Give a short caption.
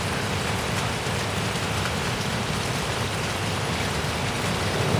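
Heavy rain pouring steadily in a severe thunderstorm.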